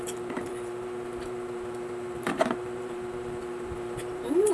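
Soft mouth sounds of someone eating ripe papaya over a steady low hum: a short wet smack about halfway through and a brief hummed 'mm' that rises and falls near the end.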